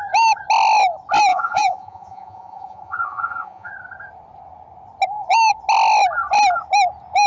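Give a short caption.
Male spotted dove (tekukur) giving its three-note 'kuk' coo as a hunting lure call.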